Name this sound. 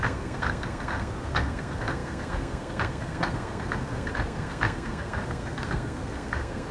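LEGO model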